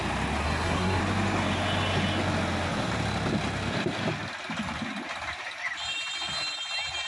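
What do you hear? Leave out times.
Sonalika tractor's diesel engine running as the tractor pulls through a flooded, muddy paddy field.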